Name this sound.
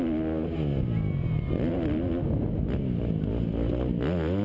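motorcycle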